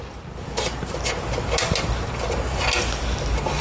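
A few faint clicks and knocks as a hand works in a drained CVT transmission oil pan, among its magnets, over a low steady hum.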